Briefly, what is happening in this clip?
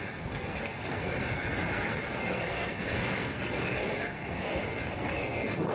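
Inline skate wheels rolling steadily over an asphalt road.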